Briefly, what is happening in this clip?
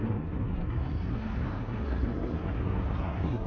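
Steady, loud wind rush on the rider's helmet microphone on a moving motorcycle, with the motorcycle running and road noise underneath.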